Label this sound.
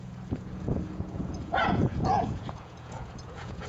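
dog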